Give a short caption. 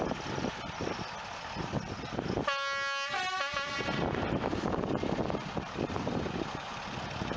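Small narrow-gauge diesel locomotive running and getting louder as it approaches, with knocks over the track.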